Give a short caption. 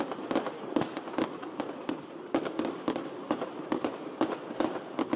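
Fireworks display in a dense barrage.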